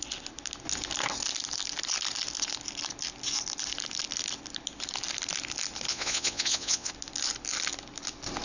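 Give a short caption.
A foil trading-card wax pack crinkling as it is opened and the stack of cards is slid out of the wrapper.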